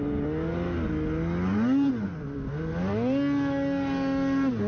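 Polaris 850 Patriot two-stroke snowmobile engine breathing through a Sled Shed Cooker Thing silencer, revving under throttle while riding. The revs climb, drop back about one and a half seconds in, rise again and hold high, then dip briefly near the end.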